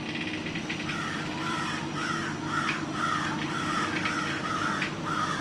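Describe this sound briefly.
A flock of crows cawing.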